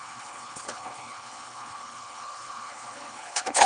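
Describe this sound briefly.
Hand tools and metal parts knocking and clanking as the radiator's top plate is fitted.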